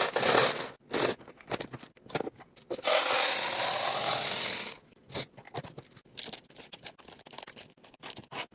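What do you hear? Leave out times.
Hands handling a clear plastic organizer bin: rapid crinkling, scraping and tapping of plastic.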